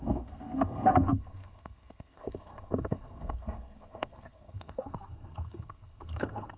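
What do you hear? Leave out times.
Muffled underwater sound from a camera in its housing: irregular rumbling swells of moving water, with scattered clicks and knocks.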